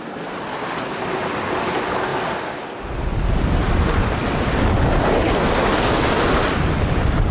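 Open-ocean waves and water rushing past a sailboat under way, a steady wash of noise. About three seconds in, a strong deep rumble of wind on the microphone sets in and stays.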